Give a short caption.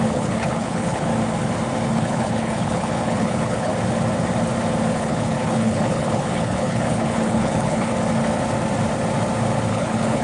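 John Deere 1470 combine harvester running steadily while cutting wheat: a continuous drone with a steady whine.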